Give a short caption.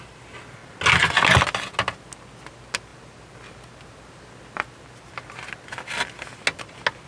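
Small plastic model-kit parts handled and fitted by hand: light clicks, taps and scrapes as a gun turret is turned in the fingers and pressed into the plastic hull, in scattered clusters with silent gaps between.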